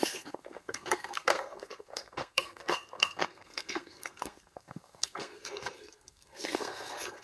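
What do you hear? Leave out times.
Close-up eating sounds: wet chewing and crunching of a mouthful of kimchi and rice, in two spells. In between come a wooden spoon's light clinks and scrapes against a ceramic rice bowl as the rice is stirred and scooped.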